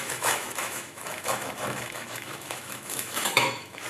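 Serrated bread knife sawing lengthwise through a freshly baked, crusty baguette in repeated strokes, the crisp crust crackling under the blade, with a sharper knock near the end.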